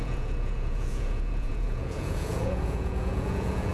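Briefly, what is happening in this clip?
Flyer D40-LF diesel city bus heard from inside the passenger cabin while driving. The engine drones steadily, and its whine rises and falls in pitch as the bus speeds up and slows.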